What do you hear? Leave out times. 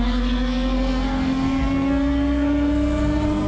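Infiniti G35's V6 accelerating through an aftermarket Tomei exhaust, heard from inside the cabin.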